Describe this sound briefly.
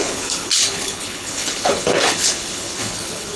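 A few short, light clinks and taps of kitchen utensils.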